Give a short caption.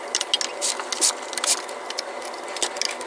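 Fast-forwarded workshop sound: quick clicks and rattles of chainsaw parts being handled.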